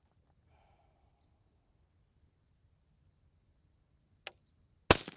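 A single loud rifle shot from a 16-inch-barrelled AR-15 firing .223 ammunition, with a short echoing tail, near the end. A faint sharp click comes just before it.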